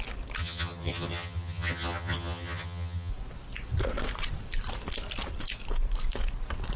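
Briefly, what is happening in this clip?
Whole shrimp being eaten: shells cracked and peeled by hand, with crunchy biting and chewing, a dense run of irregular sharp crackles and clicks.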